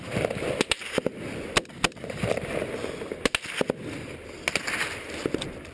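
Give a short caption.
Rifle shots in a firefight: many sharp cracks at irregular intervals, some coming in quick runs of two or three, with the scuffing of movement over loose rock between them.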